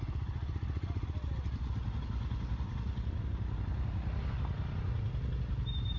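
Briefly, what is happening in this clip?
Royal Enfield Scram 411's 411 cc single-cylinder engine running at low trail speed, a steady low rumble heard from on the bike.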